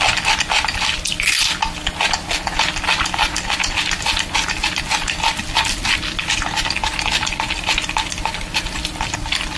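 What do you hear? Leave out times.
Close-miked eating sounds: chewing of rice with egg curry and fried fish eaten by hand, with many sticky, crackling mouth clicks.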